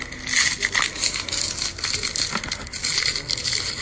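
Gift wrapping crinkling and crackling in the hands as a wrapped item is worked open, with a louder crackle about half a second in.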